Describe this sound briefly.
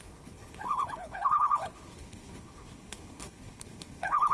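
Common loons giving their quavering tremolo calls, three bouts of rapid wavering notes.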